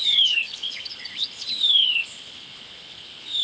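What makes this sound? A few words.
raven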